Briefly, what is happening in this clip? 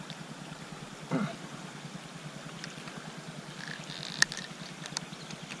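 Shallow river flowing steadily over riffles.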